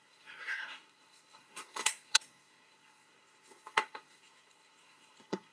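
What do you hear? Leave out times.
Plastic bottles and caps being handled and set down on a tabletop: scattered knocks and clicks.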